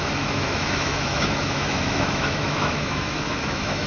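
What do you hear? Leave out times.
Heavy excavator diesel engine running steadily under load.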